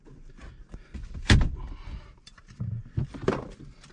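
Plastic retaining clips of a 2020 Jeep Gladiator's center dash trim panel snapping loose as the panel is pried off: a sharp crack about one and a half seconds in, another about three and a half seconds in, with smaller clicks and plastic creaking between. It sounds horrible, but it is only the clips releasing.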